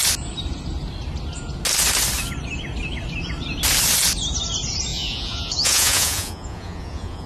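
Short hissing bursts, each about half a second long, repeating about every two seconds over a low steady rumble, with faint chirps between them.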